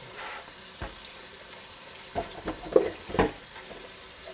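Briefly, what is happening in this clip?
Tap water running steadily into a bowl of whole white bass as they are rinsed.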